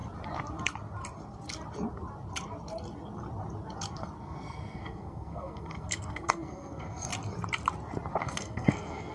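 Close-miked chewing and biting of a mouthful of rice and fish curry, with many short, sharp wet mouth clicks over a steady low hum.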